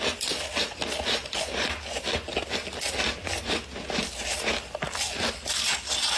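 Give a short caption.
Metal spoon scraping and crunching through thick freezer frost in many short crackling strokes.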